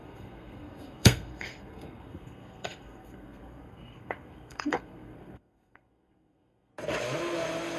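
Light taps and clicks of handling, the loudest a sharp click about a second in. After a moment of dead silence, a countertop blender starts near the end and runs steadily, blending frozen berries with macadamia milk.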